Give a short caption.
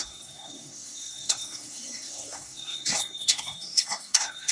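Metal spatula scraping and clinking against a steel wok as sliced beef is stir-fried, over a faint steady sizzle. There is a single click now and then.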